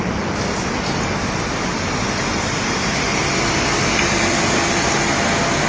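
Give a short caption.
Steady engine and tyre noise of a Hummer H3 SUV driving slowly across a parking lot.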